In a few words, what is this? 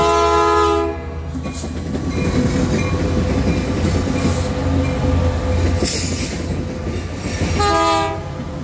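freight train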